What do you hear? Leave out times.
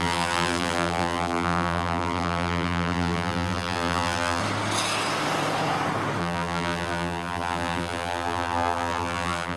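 Canadian Pacific diesel-electric freight locomotives running at low speed.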